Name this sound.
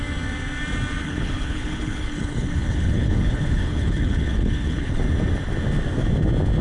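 tricopter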